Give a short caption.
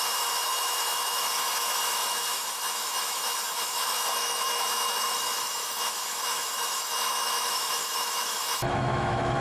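Benchtop mini wood lathe running while a gouge cuts a spinning wooden blank round: a loud, steady rush of cutting noise with a constant high whine.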